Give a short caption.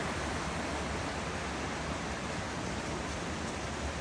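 Small woodland stream running over rocks: a steady, even wash of flowing water.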